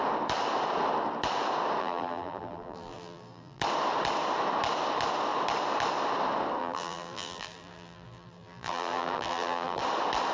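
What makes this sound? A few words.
pistol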